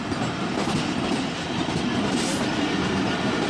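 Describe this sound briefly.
A passenger train's coaches roll past at close range on the next track, their wheels clacking over the rail joints in a steady run of clicks.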